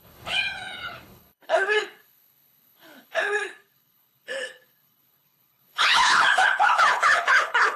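A kitten meowing four times in short, high cries. About five and a half seconds in, a woman starts laughing hard in quick, loud pulses for about two seconds.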